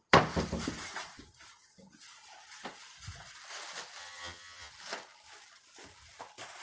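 Thin plastic shopping bags crinkling and rustling as a toddler grabs and stuffs them. The loudest rustle comes just after the start, then irregular crinkling continues throughout.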